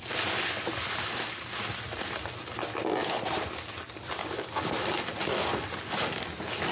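Plastic bubble wrap crinkling and rustling as it is handled and pulled open, with louder crackles now and then.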